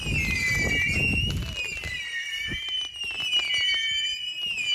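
Firework letting out a continuous high whistle that slowly wavers in pitch, with crackling pops over it. A low rushing noise swells between about a half and two and a half seconds in.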